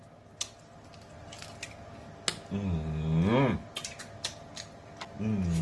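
Eating snow crab: sharp clicks and smacks of the mouth and shell, with two hummed "mmm" sounds of enjoyment, the first about two and a half seconds in and the second near the end.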